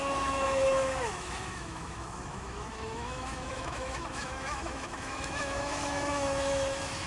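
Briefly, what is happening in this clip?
X-Blaze RC speedboat's water-cooled brushless outrunner motor whining at speed, with the hiss of its spray.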